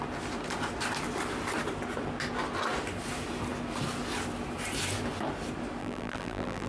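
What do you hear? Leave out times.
A cardboard product box is handled and opened by hand: cardboard flaps are pulled and rubbed, with a series of sharp knocks and taps. Later the cooling pad is slid out and its plastic wrap rustles.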